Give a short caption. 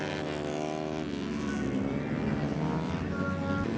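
Several Yamaha racing motorcycles at full throttle on a circuit, their engines revving up and down through the gears as they pass, the pitches of different bikes overlapping and rising and falling continuously.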